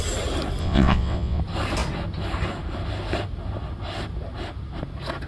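A phone being handled close to its own microphone: a rustle at the start, two sharp knocks in quick succession a little over half a second in, then faint scattered clicks and rustles.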